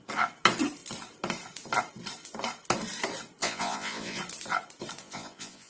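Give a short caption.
Wooden spatula stirring and scraping cumin seeds as they dry-roast in a pan, in quick repeated strokes with the seeds rattling.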